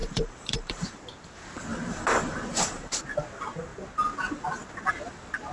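A quick run of sharp clicks and knocks in the first second, then scattered fainter taps and clatter.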